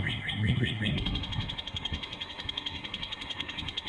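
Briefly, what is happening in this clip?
Northern cardinal singing: a falling whistled slur.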